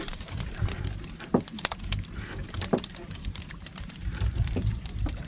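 Small splashes, drips and light knocks as a fishing longline is hauled by hand over the side of a wooden boat, with wind buffeting the microphone.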